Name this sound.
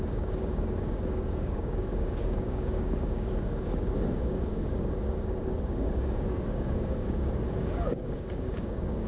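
tennis rally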